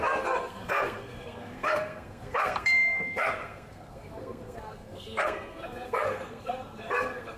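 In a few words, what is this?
dog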